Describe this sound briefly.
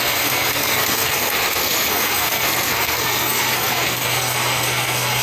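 Servo-driven B220 high-speed SOS (square-bottom) paper bag making machine running: a dense, even mechanical clatter over a constant low hum.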